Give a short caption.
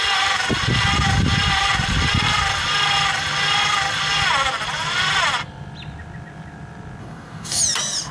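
Small electric gear motor of an automated fishing-rod casting mechanism running with a steady whine as it slowly loads the casting spring.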